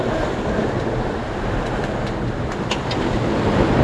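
Steady rush of surf breaking on rocks, growing louder near the end, with a couple of faint ticks about three seconds in.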